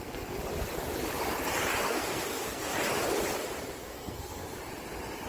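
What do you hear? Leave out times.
Ocean surf.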